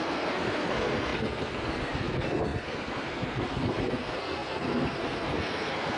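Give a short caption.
Seawater rushing and washing across a flooded street, with wind buffeting the microphone: a steady noisy rush.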